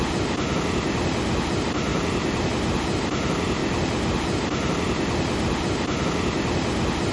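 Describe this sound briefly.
Ocean surf washing and breaking over a rocky shoreline, a steady rush of water.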